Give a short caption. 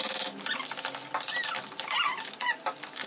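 Homemade glue-and-shaving-foam slime being stirred with spoons in plastic tubs: irregular wet squeaks and squelches, with frequent clicks of spoons against the tubs.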